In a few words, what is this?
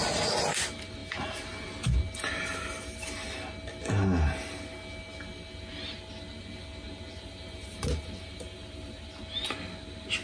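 hairdryer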